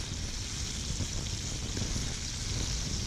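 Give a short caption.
Octopus and yardlong beans sizzling in hot oil in a wok.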